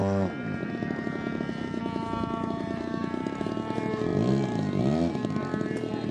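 Engine of a radio-controlled lawnmower-shaped model airplane running steadily in flight, with propeller drone. Its pitch swells up and back down briefly at the start and twice more about four to five seconds in.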